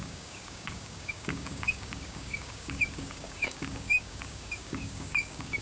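Marker pen writing on a glass lightboard: a string of short, faint squeaks and light taps as the letters are drawn, starting about a second in.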